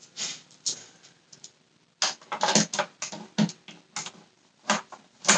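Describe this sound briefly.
Torx screwdriver driving screws into the plastic base of a Dyson Cinetic Big Ball vacuum cleaner.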